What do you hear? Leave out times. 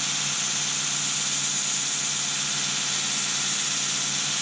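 Homemade four-wheel ball-bearing belt sander, driven by an 18 V cordless-drill motor fed only 12 V from a bench power supply, running steadily with a high whine.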